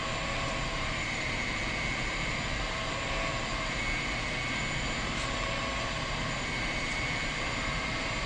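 Electric stand mixer's motor running steadily with a faint whine, driving a food-grinder attachment that extrudes pebernødder (pepper-nut) cookie dough as it is pressed in with a pusher.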